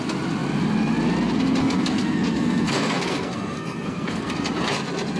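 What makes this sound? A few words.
garbage truck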